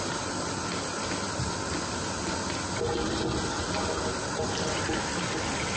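Water poured from a plastic cup into another small plastic cup of liquid, with a few light knocks of the plastic cups.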